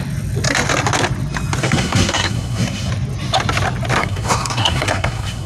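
Hot Wheels blister-card packages rustling and clicking against each other and the metal peg hooks as they are flipped through by hand, a string of short irregular clicks and crinkles over a steady low hum.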